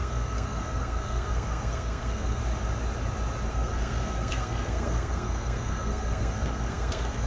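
Steady mechanical drone: a constant low hum under an even hiss, with a thin steady whine above it and a couple of faint clicks.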